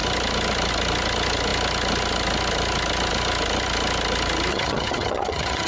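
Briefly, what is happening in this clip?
Hyundai i20 common-rail diesel engine, with a newly fitted fuel pressure regulator valve, being started.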